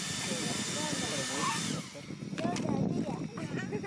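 Handheld hairdryer blowing air into the intake of a model jet turbine to spin it up for starting: a steady hiss of rushing air with an even, high whine, cutting off about two seconds in.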